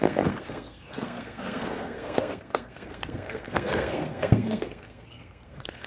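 A long cardboard shipping box being opened by hand: irregular scraping and rustling of cardboard flaps and plastic wrap, with a few sharp knocks.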